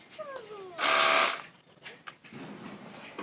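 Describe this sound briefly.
Battery-powered Hitachi pressure washer's motor and pump whining in stop-start bursts as the trigger is squeezed and released.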